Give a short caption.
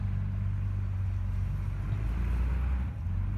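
A river ferry's engine running steadily under way, heard from on board as a loud low drone.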